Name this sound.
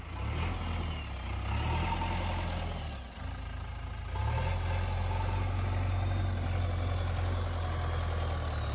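backhoe loader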